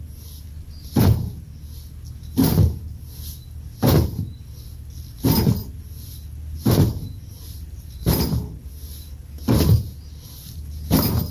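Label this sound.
battle rope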